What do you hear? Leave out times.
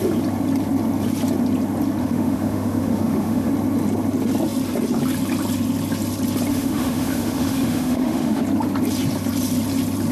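Kitchen tap running in a steady stream, splashing over hands rubbing food clean and down into a stainless steel bowl in the sink.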